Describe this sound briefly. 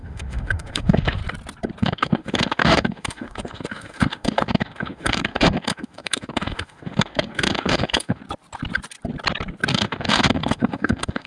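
Socket wrench on a long extension working the inner CV joint's flange bolts loose on a VW Golf Mk4 driveshaft: irregular metallic clicks, rattles and scrapes.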